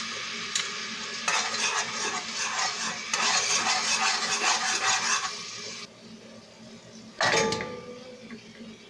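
Tomato sauce sizzling in hot oil in an aluminium pan as it is stirred, with light clicks of the spoon against the pan; the sizzle stops about five and a half seconds in. Near the end a single loud clank with a short ring, as of the glass lid knocking on the pot.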